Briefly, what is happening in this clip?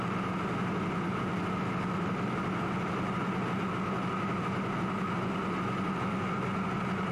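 Ford Tri-Motor's three radial engines running at a steady cruise, a constant loud drone heard from inside the cabin.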